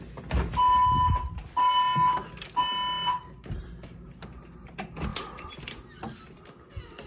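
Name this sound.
fire alarm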